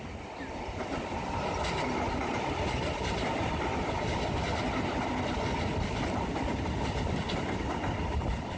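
Yellow NS passenger train running past on an elevated track: a steady rumble of wheels on rails with repeated clicks. It builds up about one and a half seconds in, with one sharp knock near the end.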